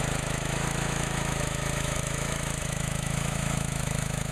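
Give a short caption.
3.75 horsepower Briggs & Stratton Sprint engine on a DR trimmer mower, a single-cylinder four-stroke, running steadily just after a cold start.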